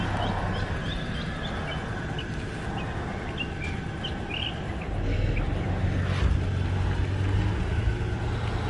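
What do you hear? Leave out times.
Outdoor ambience: small birds chirping in short, repeated notes over a low, steady rumble.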